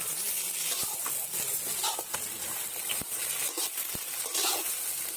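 Sliced onions, green chillies and tomatoes sizzling as they fry in a metal wok over a wood fire, with a few sharp clinks from the metal ladle stirring them against the pan.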